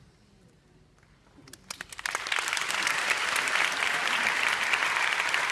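A hushed hall at first, then an audience begins clapping about two seconds in: a few scattered claps that quickly swell into full, steady applause.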